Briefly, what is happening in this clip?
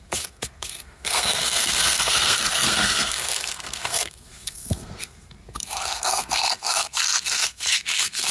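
Whole coriander seeds crushed and rubbed between the palms over a bowl of gram flour.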